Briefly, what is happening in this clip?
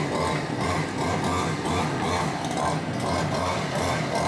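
Continuous rubbing and scratching close to the phone's microphone, like handling noise from the phone being held or moved about with something over it.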